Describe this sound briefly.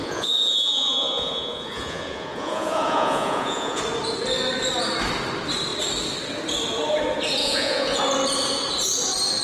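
Basketball game in a sports hall: a ball bounces on the hardwood floor among the echoing shouts and calls of players and spectators.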